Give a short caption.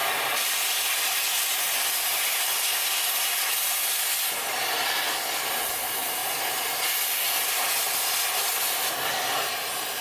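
Hand-held cutting torch cutting through the steel wall of a diesel tank: a steady harsh hiss.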